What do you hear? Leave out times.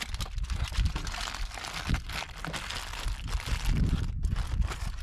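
Aluminium foil crinkling and crackling as it is folded and crimped by hand into a packet around a fish, with a steady run of small crackles.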